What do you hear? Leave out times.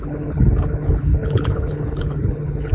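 Wind rumbling on the microphone in uneven gusts, with a few low bumps, over a faint steady hum.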